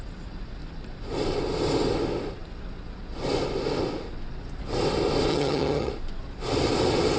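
Hot-air balloon's propane burner firing in repeated blasts with short gaps between them: one blast ends just at the start, then four more follow, each a second or two long, the last and longest ending near the end.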